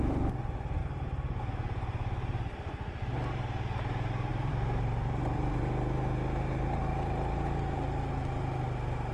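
Royal Enfield Himalayan's single-cylinder engine running steadily while riding. Its note drops about half a second in and dips briefly around two and a half seconds in, as if the throttle is eased off, then carries on steady.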